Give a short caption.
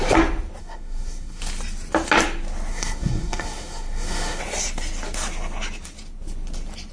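Smartphone packaging handled by hand: plastic wrap and tape tearing and crinkling, a cardboard box being opened with scraping, tapping and two sharp knocks, and a paper leaflet rustling.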